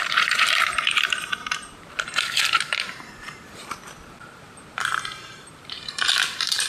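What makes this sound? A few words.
dry leaves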